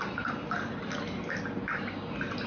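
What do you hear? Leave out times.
Water dripping.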